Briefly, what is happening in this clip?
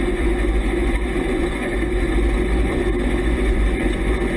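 IMCA Hobby Stock dirt-track race car's engine running loud and steady at speed, heard from inside the car, with a heavy low rumble.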